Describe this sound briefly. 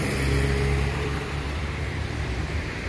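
Street traffic.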